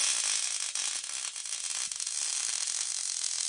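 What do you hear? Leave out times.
MIG welding arc crackling and hissing on the golf cart's tube chassis.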